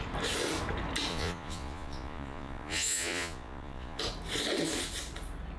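Close eating sounds: a man sucking and chewing the meat off a braised chicken foot held in his fingers, in several short wet slurping bursts, with his fingers at his lips. A steady low hum sits underneath.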